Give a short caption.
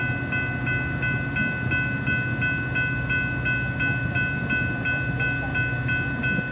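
Grade-crossing warning bell ringing with a steady, even beat over the low steady hum of a Metra diesel locomotive's engine running.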